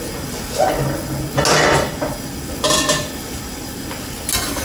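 A few knocks and clatters of metal kitchenware being handled, the loudest about two seconds in, with a short metallic ring about three seconds in and a light click near the end.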